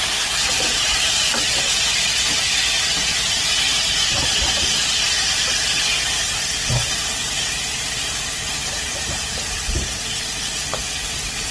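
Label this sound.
frying food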